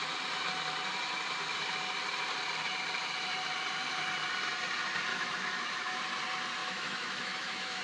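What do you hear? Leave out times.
Skil circular saw fitted with a Prazi Beam Cutter chain-saw attachment, its motor running steadily under load as the chain cuts lengthwise through a thick timber beam.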